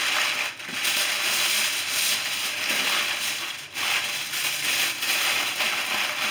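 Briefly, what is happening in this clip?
Aluminium foil being crumpled and wrapped by hand.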